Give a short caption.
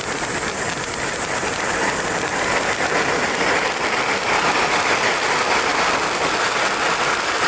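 Blackboxx Premio Vulkan Grün silver firework fountain burning with a steady hissing spray of sparks. It starts softer.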